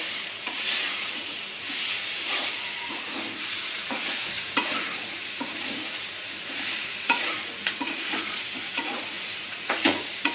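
Green jackfruit pieces frying with spices in a pan, sizzling steadily while being stirred, with sharp knocks of the spatula against the pan every second or two.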